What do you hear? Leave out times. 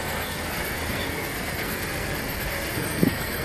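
Steady city traffic noise from a nearby road, a low continuous rumble with a few short thumps mixed in.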